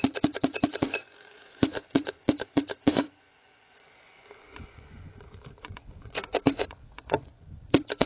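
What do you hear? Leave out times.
Bob Long Autococker paintball marker being test-fired after a rebuild and tuning: rapid strings of sharp pops, broken by pauses and a few single and double shots.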